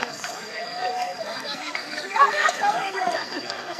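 Several runners talking among themselves as they run, with the scattered footfalls of the group on the trail.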